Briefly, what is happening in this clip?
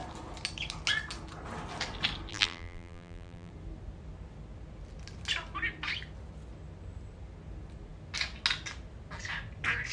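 Pet budgerigar chattering in three short bursts of quick chirps and clicks. It is mixed with clinking and one short ring from the small bell on its wooden cage swing toy.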